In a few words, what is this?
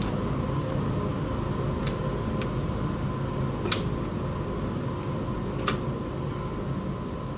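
cordless drill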